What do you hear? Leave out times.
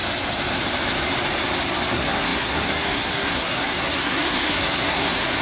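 Matisa C75-2c ballast undercutter-cleaner working on the track: a loud, steady, unbroken mechanical din of heavy engines and machinery.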